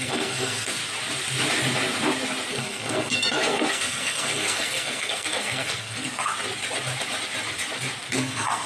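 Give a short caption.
A metal spatula stirring and scraping a thick masala paste around a metal kadai while the paste sizzles in hot oil, with scattered scrapes and clinks against the pan. The paste is being fried down with dry spices before water is added.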